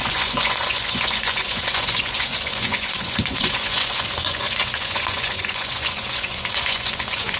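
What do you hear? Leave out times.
Chicken wings deep-frying in hot oil in a pot.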